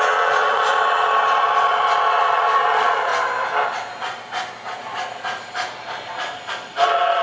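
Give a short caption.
MTH Premier O-gauge Jersey Central camelback 4-6-0 model locomotive's Proto-Sound 2 sound system playing steady rhythmic steam chuffing as the model runs.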